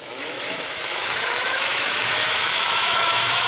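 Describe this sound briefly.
Electric drill spinning a small brush against the plastic neck of a Corvette C4 coolant reservoir, scouring the surface clean for epoxy.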